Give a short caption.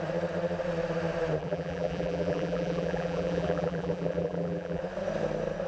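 Blade 350 QX2 quadcopter's four brushless motors and propellers whirring in flight, heard from the GoPro it carries.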